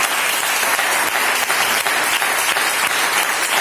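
Loud, steady applause from an audience clapping.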